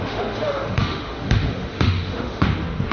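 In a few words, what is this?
basketball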